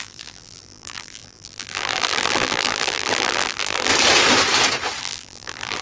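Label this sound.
plastic bag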